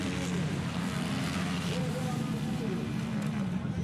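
230cc off-road motorcycle engines running and revving, the pitch rising and falling as the riders work the throttle around a dirt track; voices can be heard alongside.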